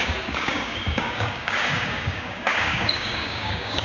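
Badminton rally: rackets strike the shuttlecock sharply about once a second, with low thuds of players' footwork on the wooden court floor over the steady background noise of a sports hall.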